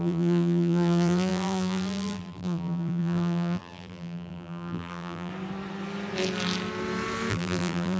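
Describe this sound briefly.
Subaru Impreza rally cars' flat-four engines racing past one after another on a gravel stage, each revving up through the gears with quick drops in pitch at the shifts. The pitch falls away as each car goes by. About three passes are heard.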